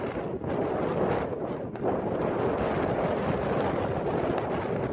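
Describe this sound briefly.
Fireworks display: bursting shells give scattered bangs.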